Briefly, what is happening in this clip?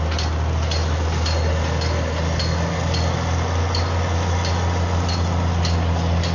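A small engine running steadily, its hum shifting in pitch a couple of times.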